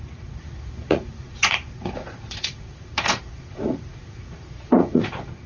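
Light clicks and knocks, about eight in all, from a small glass spice jar and measuring spoons being handled and set down on a table, the loudest about five seconds in.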